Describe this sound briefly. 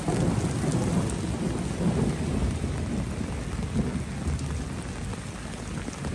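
Heavy rain falling on wet pavement.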